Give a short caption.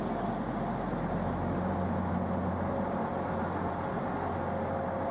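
Class 175 diesel multiple unit rolling slowly along the platform and coming to a stand, its diesel engines humming steadily.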